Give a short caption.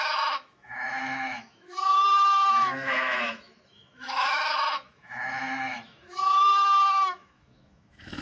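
Sheep bleating, about seven short bleats in turn.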